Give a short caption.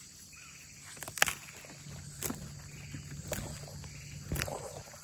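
Hands rustling through weeds and the leaves and stems of an okra plant while reaching for a pod.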